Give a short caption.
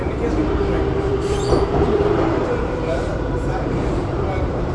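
Cabin running noise of an SMRT C751B metro train pulling out of a station into the tunnel.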